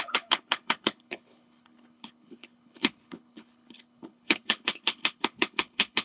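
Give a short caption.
Kitchen knife chopping peeled bottle gourd on a wooden cutting board.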